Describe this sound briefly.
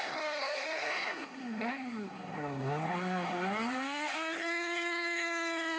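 Suzuki GSX-R sport bike's inline-four engine held at high revs through an aftermarket slip-on exhaust during a stationary burnout, the rear tyre spinning and smoking.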